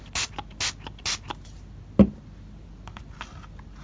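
Three quick spritzes from a pump-spray bottle of Distress Stain ink, about half a second apart, followed by a single soft knock about two seconds in.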